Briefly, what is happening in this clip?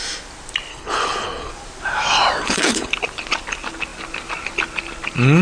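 A person eating.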